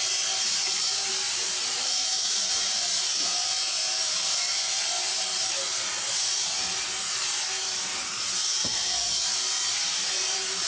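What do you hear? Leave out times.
Electric sheep shears running steadily while shearing a sheep: a constant motor buzz from the handpiece as the cutter works through the fleece.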